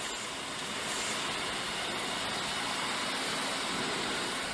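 Steady hum and noise of a truck assembly hall, with a few faint clicks and knocks.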